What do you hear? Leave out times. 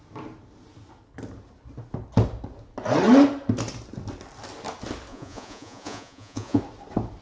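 Hands handling and opening cardboard and plastic card packaging: scattered knocks and rustling.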